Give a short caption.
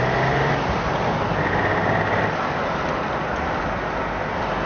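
A BMW E21 323i's fuel-injected straight-six engine pulling as the open-topped car drives along, with wind and road noise.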